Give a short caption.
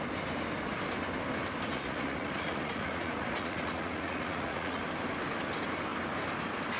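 Freight train of tank cars rolling past.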